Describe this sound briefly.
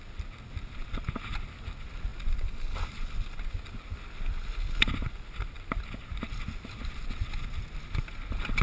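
GT Chucker XS1 mountain bike ridden fast down a dirt forest trail: tyres rumbling over the ground and wind rushing on the microphone, with frequent knocks and rattles of the bike over bumps.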